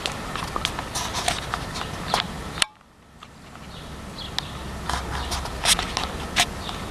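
Footsteps and the rustle of leaves and stems as someone pushes through tall undergrowth, with scattered sharp snaps and clicks. About two and a half seconds in, a loud click is followed by the sound cutting out completely for about a second before the rustling resumes.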